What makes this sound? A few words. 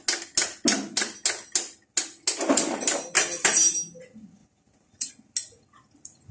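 ratchet wrench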